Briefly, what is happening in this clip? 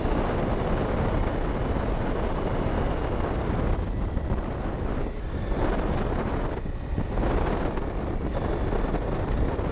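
Motorcycle riding over gravel: a loud rough rush of tyre and wind noise over the engine.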